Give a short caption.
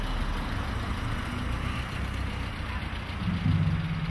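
Passenger car driving slowly past at close range, its engine at low revs with tyre noise on the road.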